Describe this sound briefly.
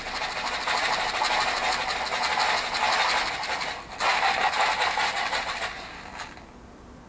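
Loose bicycle-pedal ball bearings rattling inside a lidded plastic cup of degreaser as it is shaken to wash off old grease. Two bouts of fast rattling.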